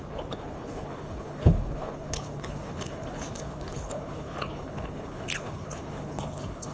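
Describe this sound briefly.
Close-miked eating: chewing a mouthful of nasi padang eaten by hand, with many small wet mouth clicks and smacks and light rustles as fingers pick rice from the paper wrapper.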